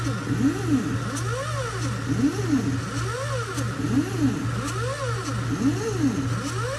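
Shapeoko 2 CNC machine's stepper motors whining as it draws with a marker. The pitch rises and falls in smooth arches about once a second as the axes speed up and slow down along the letter outlines, over a steady low hum.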